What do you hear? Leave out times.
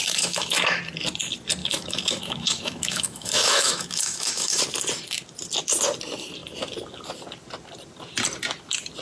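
Eating raw marinated prawns.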